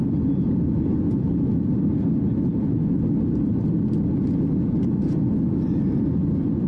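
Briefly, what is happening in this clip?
Steady cabin roar inside a Boeing 737-800 during the climb after takeoff, heard at a window seat beside the wing: its CFM56-7B engines and the rushing airflow make a dense, low, even rumble.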